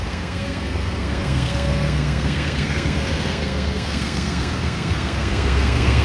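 Diesel locomotive engine running with a low rumble as the empty cement train creeps forward on wet rails, under a steady hiss. Both grow gradually louder toward the end.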